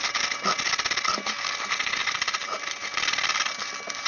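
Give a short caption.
Craft knife cutting around the dust cap of an Altec Lansing 846B woofer, played back sped up.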